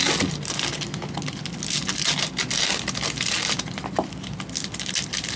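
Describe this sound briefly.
Trading cards and foil pack wrappers being handled: irregular short crinkles, rustles and scrapes.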